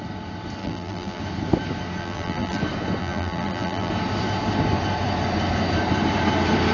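EMD GT-22CW diesel locomotive's two-stroke engine running as it approaches slowly at the head of a passenger train, growing steadily louder as it draws near. A single sharp click about two seconds in.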